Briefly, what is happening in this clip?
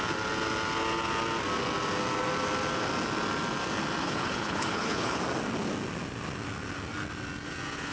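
2019 Yamaha R1's crossplane inline-four accelerating hard on track.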